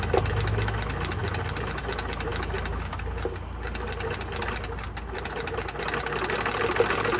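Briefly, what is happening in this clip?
Antique Singer sewing machine turned by a hand crank, its needle bar and shuttle mechanism clattering steadily.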